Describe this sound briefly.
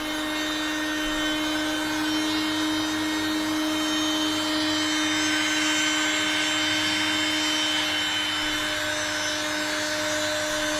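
Homemade CNC router cutting plywood: its hand-power-tool spindle runs with a steady whine while the bit routes the wood.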